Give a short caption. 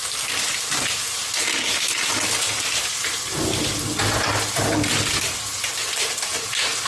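Soup base sizzling as it sautés in a pot.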